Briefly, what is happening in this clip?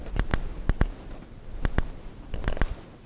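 Camera handling noise.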